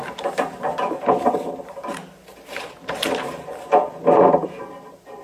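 A series of irregular knocks and clatter, sharp and sudden, several of them as loud as the nearby speech.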